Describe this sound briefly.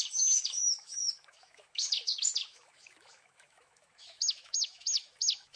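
Female ciblek (bar-winged prinia) calling.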